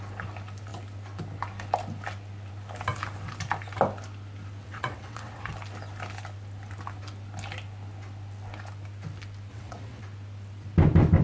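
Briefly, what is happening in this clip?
Silicone spatula stirring and knocking against a stainless steel saucepan of beef pieces in water: scattered light clicks.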